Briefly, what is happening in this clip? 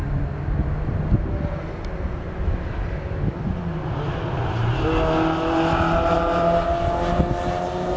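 Racing cars running on a circuit, their engines rising in pitch as they accelerate through the gears, one after another.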